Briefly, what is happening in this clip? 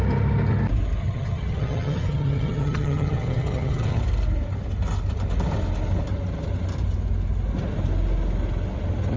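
Suzuki Jimny's engine revving up and down as the 4x4 crawls over boulders, with a few sharp knocks.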